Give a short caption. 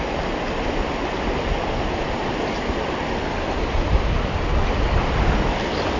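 Creek water running steadily over a riffle, with wind buffeting the microphone in low, uneven rumbles.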